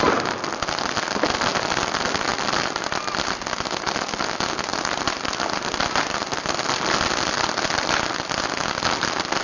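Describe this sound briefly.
Ground fireworks fountains burning on pavement, giving a dense fizzing crackle of sparks.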